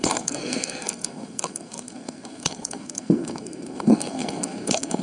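Handling noises from unhooking a pike: scattered sharp clicks and small knocks as a hard plastic wobbler and its treble hooks are worked free of the fish's jaw. Three clicks stand out, shortly after the start, near the middle and near the end.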